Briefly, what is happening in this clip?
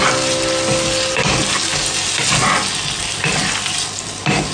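Chicken strips sizzling in a stone-coated wok with freshly added soy sauce.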